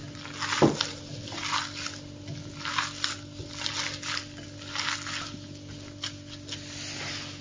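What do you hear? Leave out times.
Gloved hand kneading raw ground meat with spices and chopped onion in a glass bowl.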